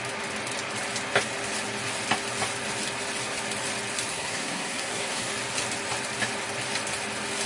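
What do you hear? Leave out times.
Fried rice sizzling steadily in a frying pan.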